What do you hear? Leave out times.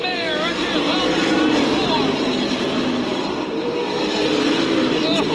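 Super late model stock cars racing on a paved oval, their V8 engines running at racing speed.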